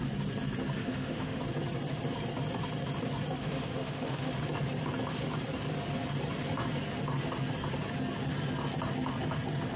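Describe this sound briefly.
Meat grinder running with a steady hum as its auger turns in the hopper.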